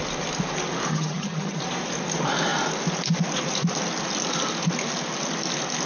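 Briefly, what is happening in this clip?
Water of a partly frozen waterfall pouring and splashing steadily down the inside of its ice column onto the ice at its base.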